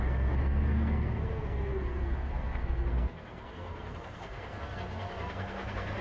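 A truck-like engine rumble with a slowly falling whine, cut off abruptly about three seconds in, then a quieter steady hum.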